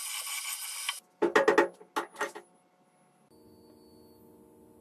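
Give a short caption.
Fabtec drill-milling machine's end mill cutting into a steel part clamped in a machine vise.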